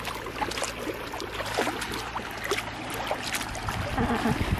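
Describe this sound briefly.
Shallow stream running over stones.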